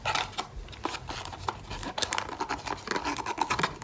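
A small paperboard box being handled and opened by hand: crisp rustling and scraping of card against card, with a quick run of small taps and scuffs.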